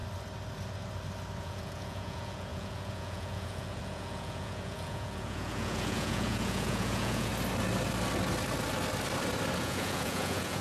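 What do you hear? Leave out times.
Tractor engine driving a Seppi WBS flail mulcher, running steadily and slowly getting louder.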